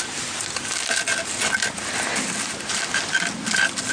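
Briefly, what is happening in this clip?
A knife cutting through a crisp pizza crust on a wooden block.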